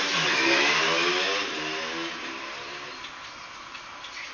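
A motor vehicle's engine passing by, swelling to a peak about a second in and fading away by about two seconds, then a faint steady background.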